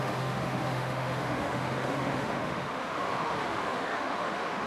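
Steady urban road traffic noise, with a low engine hum that fades out about three seconds in.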